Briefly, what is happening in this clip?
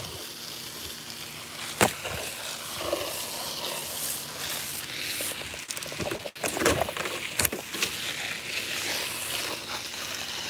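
Garden hose spraying water onto potted plants, a steady hiss and patter of water on leaves and soil. A few brief knocks cut in.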